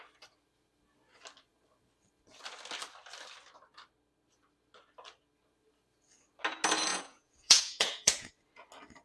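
Small kitchen handling noises: scattered soft rustles, a longer rustle about two and a half seconds in and another about six and a half seconds in, then several sharp clicks in quick succession. These come from ingredient containers and a plastic zip-top bag of marinating chicken being handled at the counter.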